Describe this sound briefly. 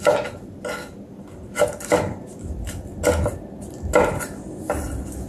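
Kitchen knife slicing chili peppers on a wooden cutting board.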